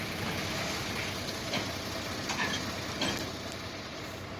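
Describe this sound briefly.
Heavy diesel truck engine running steadily.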